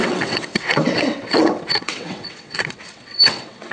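Handling noise from a camera being carried on foot: fabric brushing over it at first, then scattered footsteps, knocks and clicks, the sharpest knock about three and a half seconds in.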